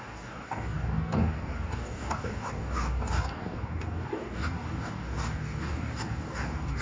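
Large knife chopping and slicing the green husk off young coconuts on a wooden block: a string of sharp knocks and cuts, the loudest about a second in, over a steady low background rumble.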